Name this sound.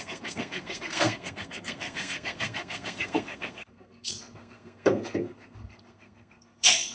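dog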